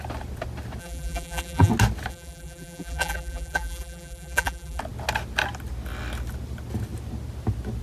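Scattered light clicks and taps of scissors and a hot glue gun being handled, the scissor blade working at the gun's nozzle, with a louder double knock about two seconds in.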